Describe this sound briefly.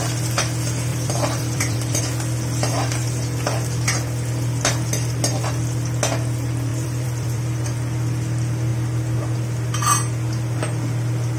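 Chopped onion sizzling in hot oil in a steel kadhai, stirred with a steel ladle that clicks and scrapes against the pan.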